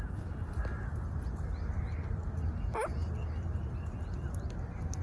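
A parrot gives one short, loud squawk that rises in pitch about two and a half seconds in. A steady low rumble runs underneath, with faint chirps of small birds in the background.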